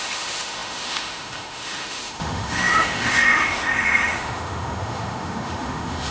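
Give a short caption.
Crows cawing several times in short runs of two or three caws.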